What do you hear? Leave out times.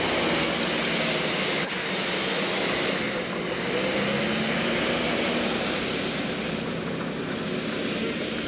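GMC tow truck's engine revving hard as it spins its wheels through donuts on grass, the engine pitch rising and falling as the throttle is worked.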